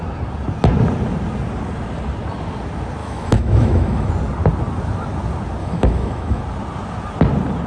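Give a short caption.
Aerial firework shells bursting one after another at irregular intervals: about a dozen sharp bangs, each trailed by a low rolling rumble.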